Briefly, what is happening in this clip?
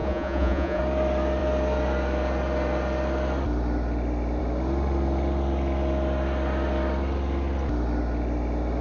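Small garden tractor engine running steadily while pulling a double plow, with a thin whine over the engine note.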